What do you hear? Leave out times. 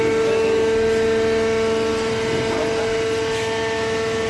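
Electric motor and hydraulic pump of a manual-tie horizontal cardboard baler running, a steady whining hum that holds one pitch throughout.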